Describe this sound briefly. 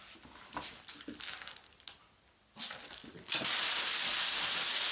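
Border terrier puppy at play scrambling over a crinkly fabric pet play tunnel, making long stretches of loud crinkling and rustling.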